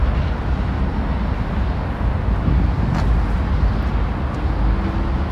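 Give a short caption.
Freight train of boxcars rolling slowly away around a curve: a steady low rumble.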